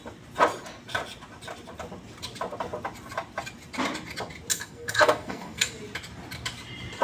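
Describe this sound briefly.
Metal starter-motor parts being handled in a metal tray: irregular clinks, knocks and scraping rubs as pieces are moved and rubbed against each other.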